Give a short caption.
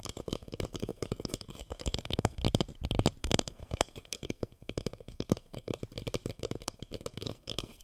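Fast fingertip tapping on a small plant pot close to the microphone: many quick taps in runs, with brief pauses.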